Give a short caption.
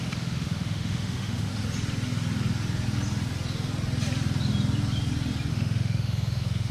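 Outdoor ambience: a steady low hum under an even hiss.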